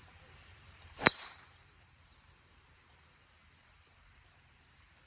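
Driver striking a golf ball off the tee: one sharp crack about a second in, ringing briefly after.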